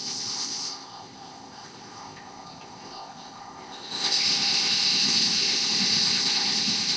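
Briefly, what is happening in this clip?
Belt-driven wood lathe running with a steady motor hum, while a hand gouge cuts into the spinning wooden workpiece with a loud, high scraping noise.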